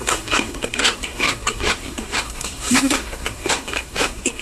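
A person chewing a mouthful of hamburger close to the microphone: soft, irregular mouth clicks and crunches, a few each second.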